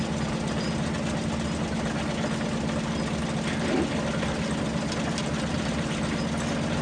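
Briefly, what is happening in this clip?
A sawmill's large circular head saw driven by a 1936 Buick straight-eight engine.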